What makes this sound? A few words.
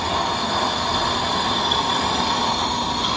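lathe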